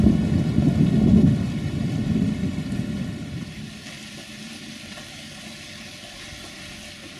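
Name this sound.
thunder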